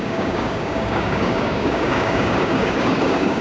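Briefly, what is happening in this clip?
Yellow Seibu Railway electric commuter train passing over a level crossing.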